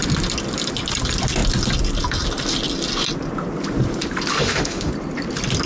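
Sea water sloshing and dripping at a small boat's side as a hooked mackerel is brought up, with scattered light clicks and knocks.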